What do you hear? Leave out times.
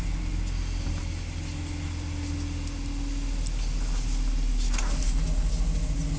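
MAZ 203 city bus driving, heard from inside: the engine hum rises and falls with speed.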